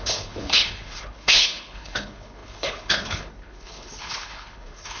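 Hand brush sweeping a hard floor into a dustpan in short, quick, irregular strokes, with a sharper knock about one and a half seconds in.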